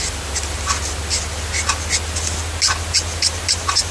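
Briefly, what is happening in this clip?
Copic alcohol marker nib scratching across Copic X-Press It cardstock in quick, short flicking strokes, following the grain of the fur being coloured. The strokes come in soft, rapid runs with short pauses between them.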